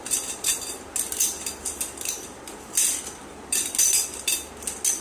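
Thin hollow metal shoe-rack tubes clinking and rattling against each other as they are picked out of a pile and counted by hand. The clinks come irregularly, with the loudest about three and four seconds in.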